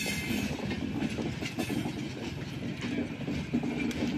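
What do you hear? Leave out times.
Passenger train coaches rolling past as the train arrives, a steady rumble with wheels clattering over rail joints.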